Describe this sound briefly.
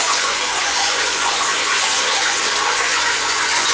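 Steady running, splashing water from the fish tank's water circulation, at an even level throughout, with a faint steady low hum underneath.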